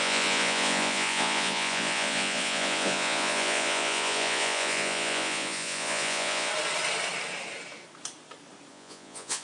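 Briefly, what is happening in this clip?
Small electric motor of an HO-scale model locomotive running with a steady whine over the track.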